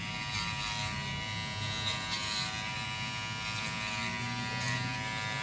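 Cordless pet finishing trimmer switched on and buzzing steadily, its pitch rising briefly as it comes up to speed, while it clips the fur between a dog's paw pads.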